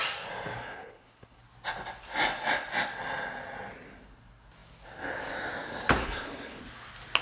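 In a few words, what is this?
breathing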